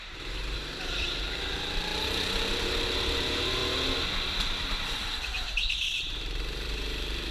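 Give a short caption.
Go-kart engine heard from onboard under hard acceleration.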